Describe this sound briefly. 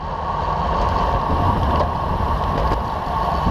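Steady rush of wind and tyre-on-asphalt road noise picked up by an action camera mounted on a road bike at racing speed.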